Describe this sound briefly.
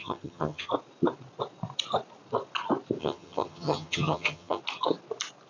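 Close-miked eating sounds from one person: steady chewing with wet lip smacks and mouth clicks, and slurps as he drinks from a bowl.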